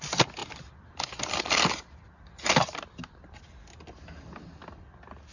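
Plastic-wrapped packs of sanding discs and saw blades being handled in a tool drawer: a sharp click, then two louder crinkling rustles of the packaging about a second apart.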